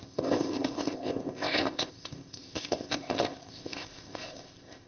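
Paper rustling and crinkling, with irregular sharp clicks and taps as a ruler and pencil are handled on the sheet; busiest in the first few seconds, then fainter.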